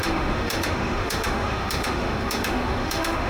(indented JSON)
{
  "title": "Osaka northern downtown, Umeda district, in front of Hanshin deparment store - jammed bike rental machine",
  "date": "2013-03-31 18:20:00",
  "description": "jammed bike rental machine clicking as it's trying to release the bike",
  "latitude": "34.70",
  "longitude": "135.50",
  "altitude": "19",
  "timezone": "Asia/Tokyo"
}